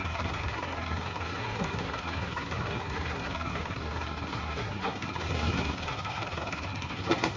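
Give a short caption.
Sonalika DI 750 tractor's diesel engine running steadily at idle, driving the hydraulic tipper as the trolley unloads soil and is lowered.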